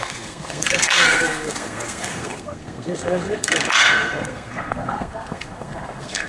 Demino, Russia, Biathlon complex - Shooting routine
Here near the Demino village biathlon complex find itself at the great river of Volga. Cross-country ski fiesta in a beautiful place for everyone. The recording depicts a warm-up shooting before biathlon competition for juniors. Just listen to those early reflections of the shots in a snow situation. It is a honey!
Recorded on Zoom H5 built-in X/Y stereo microphone by hand.
8 January, 12:00